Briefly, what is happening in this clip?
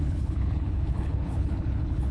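ATV engine running steadily at low revs, a constant low drone.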